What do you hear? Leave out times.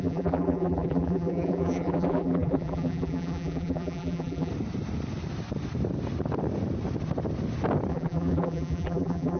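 Wind buffeting the phone's microphone over the steady rush of a fast, turbulent river.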